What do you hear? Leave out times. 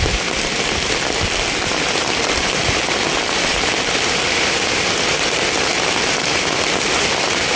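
Steady rain falling on a surface, a dense patter with individual drops ticking through it.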